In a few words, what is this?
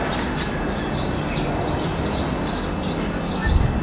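bird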